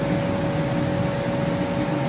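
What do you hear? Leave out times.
Steady mechanical hum holding several constant tones, with forks and spoons clinking and scraping on ceramic plates.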